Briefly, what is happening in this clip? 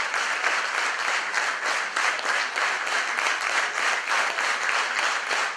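Large concert-hall audience applauding steadily right after the final chord of a piano concerto: dense, even clapping with no letup.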